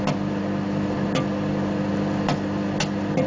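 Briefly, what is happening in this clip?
Microwave popcorn popping in its bag.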